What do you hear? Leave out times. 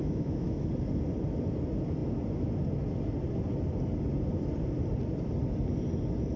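Steady cabin noise of an Airbus narrow-body airliner in flight, heard at a window seat beside the engine: a constant low rumble of engine and airflow.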